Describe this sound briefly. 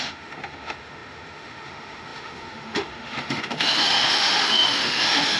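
Cordless drill driving the wind-down mechanism of a slide-on camper's jack leg.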